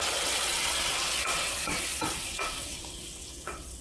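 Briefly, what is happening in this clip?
Onions in a thick, reducing balsamic glaze sizzling in a hot ceramic pan as a wooden spoon stirs and scrapes. The sizzle fades away steadily, with a few sharp taps of the spoon against the pan.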